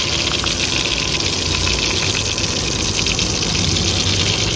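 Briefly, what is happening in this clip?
Beef vadai patties deep-frying in hot oil: a steady sizzle with fine crackling.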